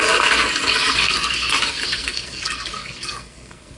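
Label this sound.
pouring water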